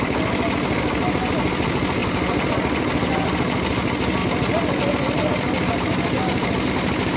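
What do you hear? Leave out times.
Spray gun hissing as it sprays wood finish onto a chair frame, over the steady hum of the air compressor that feeds it.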